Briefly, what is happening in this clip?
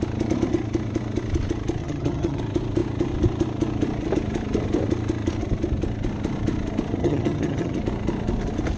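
Dirt bike engine running at low speed, with steady even firing pulses and a few brief throttle blips.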